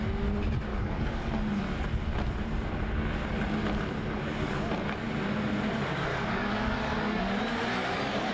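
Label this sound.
race car engines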